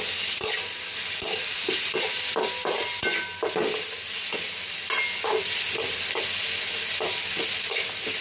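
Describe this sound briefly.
Sliced onions and whole spices sizzling in hot oil in a metal karahi as they are fried into beresta. A spatula scrapes and knocks against the pan in runs of stirring strokes, and the pan rings briefly at the knocks.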